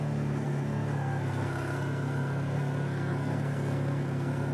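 Kawasaki Teryx 800 side-by-side on snow tracks, its V-twin engine running at a steady speed, heard from inside the cab.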